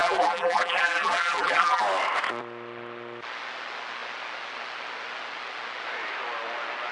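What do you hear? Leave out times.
CB radio receiver hissing with static and a low hum between transmissions.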